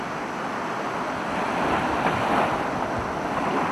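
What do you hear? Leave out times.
Sea surf washing ashore, with wind on the microphone.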